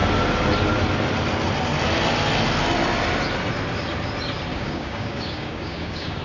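Street traffic noise fading away after a vehicle passes, with a regular run of short high chirps, about two a second, starting about halfway through.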